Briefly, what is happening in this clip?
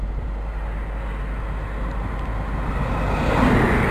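British Rail Class 350 Desiro electric multiple unit approaching and drawing alongside the platform.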